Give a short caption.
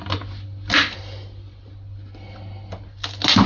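A knife cutting through a butternut-type squash on a cutting board and the halves being handled: scattered knocks and cracks.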